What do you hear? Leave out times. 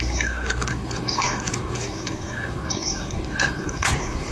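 Irregular rustling and sharp clicks.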